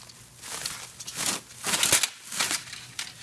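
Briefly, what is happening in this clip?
Plastic stretch wrap crinkling and tearing in irregular bursts as it is cut and pulled off a wrapped rack server, with sharp metallic clacks of steel rack rails being handled and set down.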